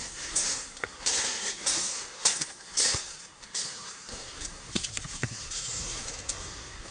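Footsteps crunching over shingle pebbles at a walking pace, a step a little under every second, for the first four seconds. After that, wind on the microphone as a low rumble, with a couple of sharp clicks.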